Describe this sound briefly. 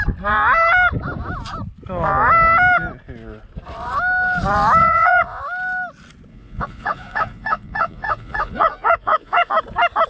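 Canada goose calls blown hard at close range: loud honks and clucks in bursts, ending in a fast string of rapid clucks, calling to geese working toward the decoys.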